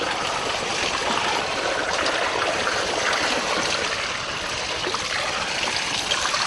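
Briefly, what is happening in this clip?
Water falling and splashing steadily over a homemade metal waterfall.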